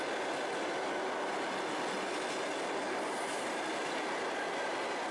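Passenger coaches of a long-distance train rolling past close by: steady running noise of steel wheels on the rails. The sound fades out sharply just before the end.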